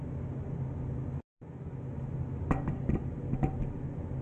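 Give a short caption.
Wooden rolling pin rolling and knocking on a countertop, giving scattered sharp clicks and taps over a steady low hum.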